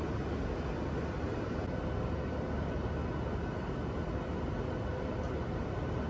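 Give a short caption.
Steady in-flight cabin noise of a Boeing 737-800: an even, low rumble of engines and airflow.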